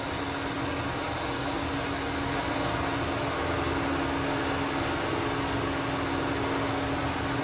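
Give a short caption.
Bridgeport vertical milling machine running on a variable frequency drive, a steady hum, as the cutter is fed around a hole to shape the part.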